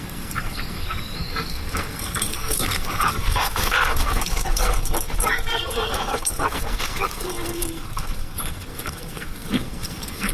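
Two dogs, a golden retriever and a yellow Labrador, playing close up: a few short high-pitched cries among scuffles and knocks, busiest about halfway through.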